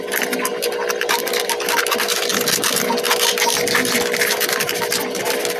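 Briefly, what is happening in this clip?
Paperboard pieces of a 3D jet plane puzzle being handled and slotted together: irregular scratching, rubbing and light clicks of cardboard on cardboard, over a steady faint hum.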